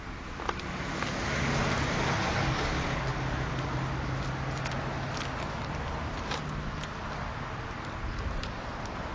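A dried rabbit skin crackling as gloved hands work it, with scattered short clicks; it crackles because the skin has gone too dry. Under it, a steady low vehicle hum swells about one and a half seconds in and eases off after about seven.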